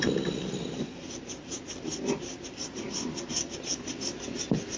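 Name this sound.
glove rubbing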